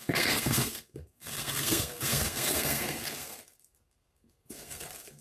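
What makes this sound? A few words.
packaging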